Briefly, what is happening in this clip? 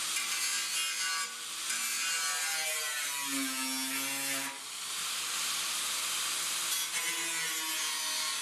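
Angle grinder with a thin cut-off wheel cutting through the rusted sheet-steel fuel tank of a Yamaha RS 100 motorcycle, its whine dipping in pitch as the wheel loads in the cut.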